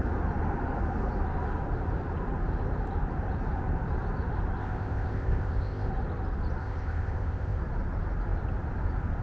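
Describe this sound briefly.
Steady, deep rumble of highway traffic, an unbroken drone with no single passing vehicle standing out.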